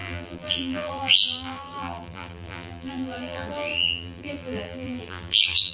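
Lovebird, a Fischer's lovebird by its orange face and red bill, giving two loud shrill shrieks, one about a second in and one near the end, with a shorter squeaky call between them.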